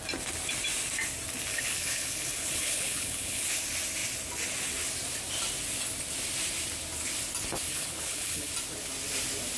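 Food sizzling on a hibachi teppanyaki griddle, a steady hiss, with scattered sharp metal clicks of the chef's spatula on the hot plate; the loudest click comes near the end.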